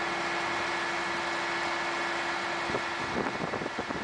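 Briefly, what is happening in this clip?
A Frecciargento high-speed train passes at speed on the next track.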